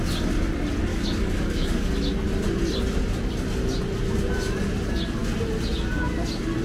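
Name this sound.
bird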